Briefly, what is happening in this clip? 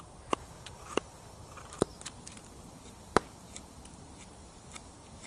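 Knife whittling a green wooden stick into a skewer over a log stump: a series of sharp, irregular clicks from the cutting strokes, four of them louder.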